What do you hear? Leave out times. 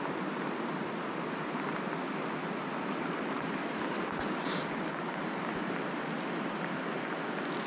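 River water running steadily over a gravel bed, a constant rushing.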